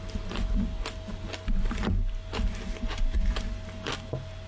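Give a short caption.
Close-up crunching and chewing of shaved ice coated in matcha powder: many sharp, irregular crunches, with heavier bites in two stretches, over a steady faint hum.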